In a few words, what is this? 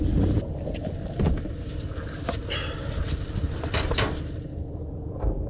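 wind noise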